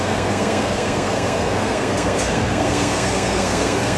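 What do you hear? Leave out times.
Steady mechanical rumble with a low hum from commercial dish-room machinery, running without change, with a faint click or two.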